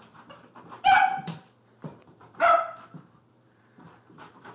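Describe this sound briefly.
Italian Greyhound barking while chasing a laser pointer dot.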